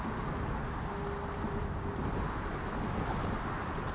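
Steady rushing outdoor noise, heaviest in the low end: wind on the microphone and choppy water around a small open boat. A faint thin steady tone sounds for about a second and a half starting about a second in.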